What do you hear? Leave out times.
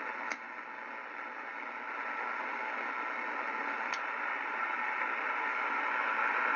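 Band noise and static hissing from the loudspeaker of a Realistic SX-190 shortwave receiver between stations, rising steadily in level, with a few sharp clicks.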